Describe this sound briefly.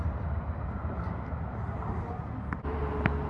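Calgary C-Train light-rail cars running at the platform: a steady low hum and rumble.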